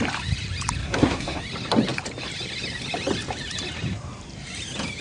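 Small irregular knocks and water sounds around a small aluminum fishing boat's hull, with scattered light ticks.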